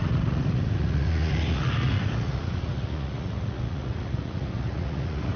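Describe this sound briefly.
Road traffic of motorbikes and cars.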